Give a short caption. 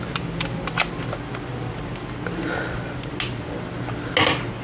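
A few faint, scattered clicks and light knocks of handling as an AC adapter's plug is worked into a portable radio.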